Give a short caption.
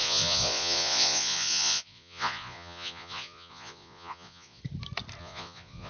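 Water pouring and splashing as raw chicken pieces are rinsed in a plastic basin.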